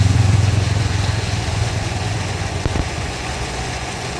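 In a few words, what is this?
car engine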